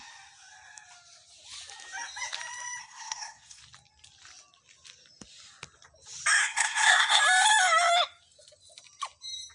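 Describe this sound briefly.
Gamefowl roosters crowing.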